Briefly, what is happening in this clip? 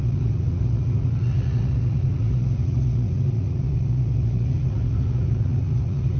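A steady low hum that holds unchanged throughout, with no distinct events.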